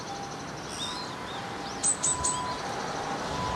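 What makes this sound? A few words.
crow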